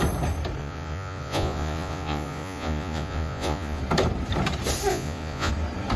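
Front-load garbage truck with a Curotto Can cart arm running at the curb as the arm grabs, dumps and sets down a wheeled trash cart. The diesel engine drones steadily under a series of sharp clanks and knocks, with a short hiss about four and a half seconds in.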